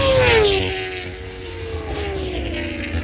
Silverstone Circuit, Towcester, UK - british motorcycle grand prix 2013 ...
motogp fp1 2013 ...